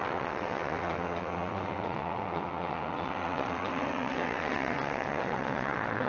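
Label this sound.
streetcar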